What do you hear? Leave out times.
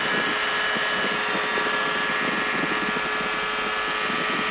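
FlightStar ultralight's engine and propeller running at takeoff power on a touch-and-go from grass: a steady drone with several held tones, with wind rushing past.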